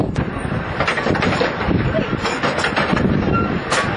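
Narrow-gauge passenger train rolling along, heard from aboard an open carriage: a steady rumble with irregular clicks and clanks from the wheels and couplings on the track.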